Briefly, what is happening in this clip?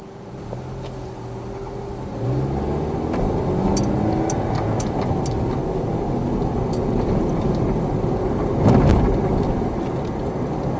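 Car heard from inside the cabin pulling away and speeding up.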